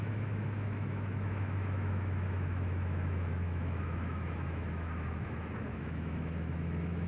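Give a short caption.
Dodge Neon SRT-4's turbocharged 2.4-litre four-cylinder pulling under acceleration, heard from inside the cabin.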